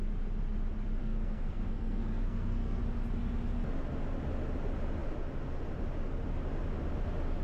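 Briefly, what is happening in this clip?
Ashok Leyland bus's diesel engine running under way, heard from the driver's cab.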